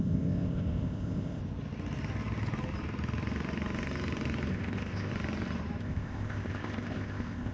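The 212cc single-cylinder four-stroke engine of a motorized kayak running steadily on the water.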